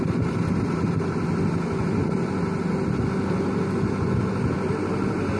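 Hitachi excavator's diesel engine running steadily, with wind buffeting the microphone.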